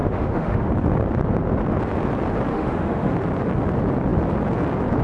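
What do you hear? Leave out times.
Wind rushing over the camera microphone on a fast bicycle descent, mixed with the steady rumble of 29 x 3 inch plus-size mountain bike tyres rolling over a gravel road.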